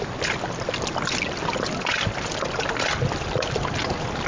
Wavelets at the edge of the lake, we can hear dogs away, Zoom H6